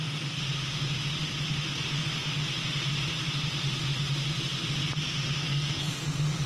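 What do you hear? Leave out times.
Heavy rain falling steadily in a downpour, with a steady low drone underneath.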